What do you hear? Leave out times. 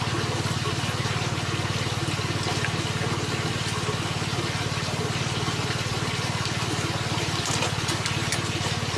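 A steady low mechanical hum.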